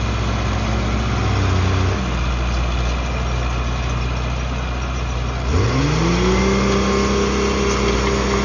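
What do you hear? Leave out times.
Heavy diesel engine of earthmoving machinery running steadily.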